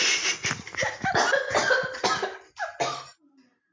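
A woman coughing in a rapid, irregular run of loud coughs, stopping a little over three seconds in.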